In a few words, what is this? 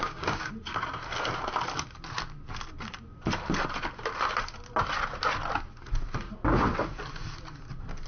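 card packs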